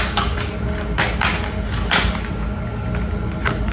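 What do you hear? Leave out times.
Tarot cards being shuffled by hand: a scattering of short, irregular clicks and slaps as the cards are cut and flicked together, fairly quiet.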